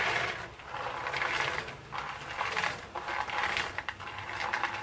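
Raw peanuts being tipped from a bowl into a frying pan of hot oil: a dense clatter and crackle that swells and fades about once a second as each batch slides in.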